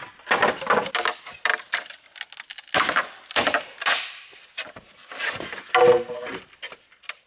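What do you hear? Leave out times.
Green bamboo being struck and split with a hammer and blade.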